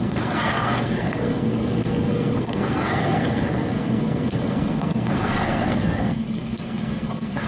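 A sleeping person breathing slowly and heavily, one noisy breath about every two and a half seconds, over a steady low room hum. A few sharp clicks fall between the breaths, several in pairs about half a second apart.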